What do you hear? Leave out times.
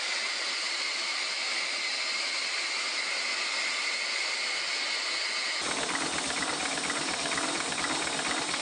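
Steam hissing steadily from the Sentinel S4 steam waggon's vertical boiler while it is in steam.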